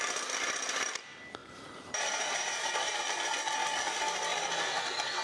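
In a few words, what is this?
drill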